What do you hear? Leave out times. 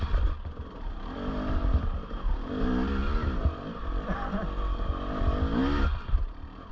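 Husqvarna TE 300i two-stroke dirt bike engine revving up and down repeatedly under load as it climbs a rocky hill, its pitch rising and falling several times over a heavy low rumble.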